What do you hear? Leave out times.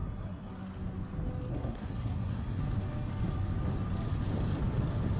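Heavy multi-axle military trucks' diesel engines rumbling steadily as a convoy drives over rough dirt tracks.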